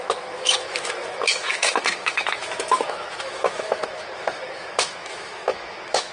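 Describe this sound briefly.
Bark River Trakker knife chopping into small sticks of firewood on a wooden stump, splitting them into kindling.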